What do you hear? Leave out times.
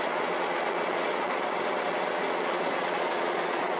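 Heavy truck engine running steadily at idle.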